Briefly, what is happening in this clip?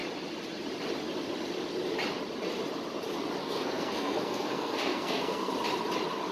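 New York subway R68A car on the B train.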